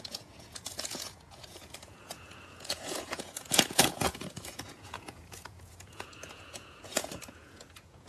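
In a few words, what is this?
card pack wrapper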